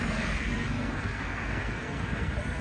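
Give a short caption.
Crowd of tourists chattering indistinctly in many voices, over a low rumble of road traffic.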